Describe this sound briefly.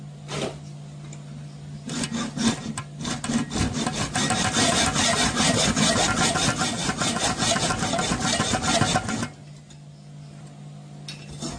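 Hand saw cutting through a cast aluminium sprue held in a vise: fast back-and-forth strokes in four long runs, with short pauses between them.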